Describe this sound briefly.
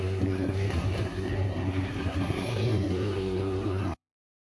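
Outboard motor on a small open boat running steadily under way, with water and wind noise rushing past.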